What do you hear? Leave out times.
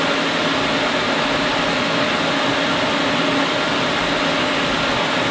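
TIG welding arc from an Everlast 255EXT inverter welder held on a joint between two metal plates: a steady hiss with a constant hum running through it, broken only by a couple of faint clicks.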